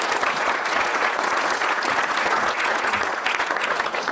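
An audience applauding steadily, dying away near the end.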